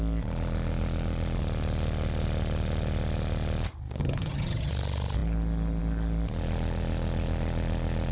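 Very loud bass track played through four Ampere Audio 15-inch car subwoofers inside the vehicle, deep bass notes shifting about every second. The sound drops out for a moment about halfway through.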